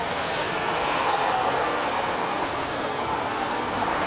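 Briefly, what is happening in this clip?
Boeing 787-9's Rolls-Royce Trent 1000 turbofans and airframe during a landing: a steady jet rush as the airliner comes in, touches down and rolls out.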